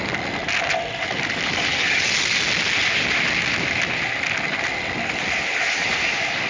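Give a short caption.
Wind buffeting a bike-mounted camera's microphone while cycling along a road, with a steady rush of wind and road noise.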